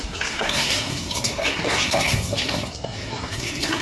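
Water pouring and trickling with small irregular splashes as gold concentrates are rinsed down into a gold pan.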